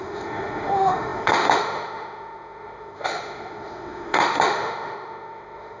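Gunshots fired with blanks: two quick pairs of shots about three seconds apart, with a fainter single shot between them, each trailing a brief echo. They are the sound of a simulated firefight with a patrol under fire.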